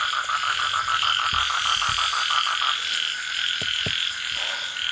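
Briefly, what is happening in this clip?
Frogs calling at night in a fast, pulsing chorus.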